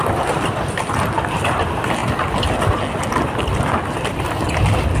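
Slow shuffling footsteps on a wet road, with scattered small ticks over a steady outdoor hiss and low rumbles on the phone's microphone.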